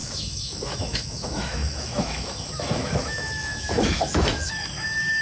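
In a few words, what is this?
rooster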